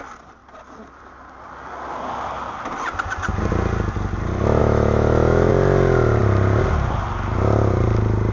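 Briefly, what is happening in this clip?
BMW F800ST's parallel-twin engine idling steadily.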